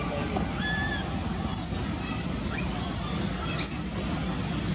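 Birds chirping: three short, sharp, very high chirps about two, three and four seconds in, and a softer whistled note repeating about once a second, over a steady low background hum.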